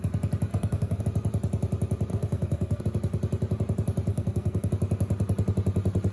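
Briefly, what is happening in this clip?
Italika 150cc single-cylinder four-stroke motorcycle engine idling steadily through a newly fitted ED Racing aftermarket sport exhaust, an even, low pulsing exhaust note.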